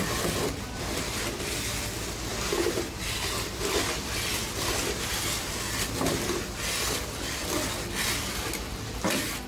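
Leftover gravel being scraped with a long-handled tool out of a dump truck's raised steel tipper bed, in short strokes about once a second, over the truck's steady idling diesel engine. A sharp knock comes near the end.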